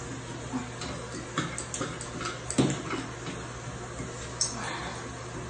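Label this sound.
bathtub fixtures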